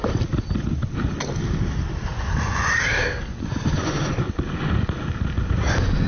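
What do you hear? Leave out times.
Wind buffeting a camera microphone, an uneven low rumble broken by scattered small knocks from handling.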